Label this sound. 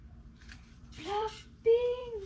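girl's voice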